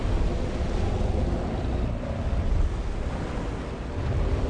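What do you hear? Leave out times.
Crashing water from a giant ape's hand slamming into a river: a loud rush of spray and surf over a deep rumble, starting abruptly and running on without a break.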